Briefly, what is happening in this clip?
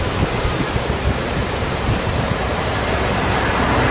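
Surf breaking and washing up a sandy beach as a steady roar, with wind rumbling on the microphone.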